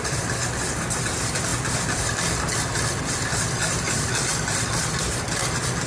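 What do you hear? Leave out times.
A steady low hum with light ticks and scrapes of a utensil stirring hot sugar water in a metal pot as gelatin powder is sprinkled in.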